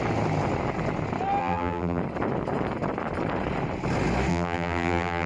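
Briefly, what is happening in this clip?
Mahindra Major jeep's diesel engine revving up and down over and over as it strains to pull out of a deep mud hole while being pushed.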